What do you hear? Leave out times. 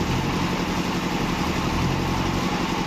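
An engine running steadily at a constant speed.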